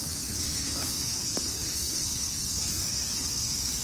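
Footsteps on an asphalt path at a steady walking pace, about one step every 0.6 seconds, over a continuous high drone of insects and a low rumble of wind on the microphone.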